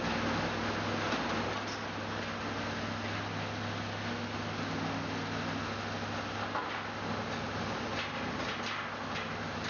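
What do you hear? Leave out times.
Engine of a Menck M154 cable excavator running steadily, its note changing as the clamshell grab is worked.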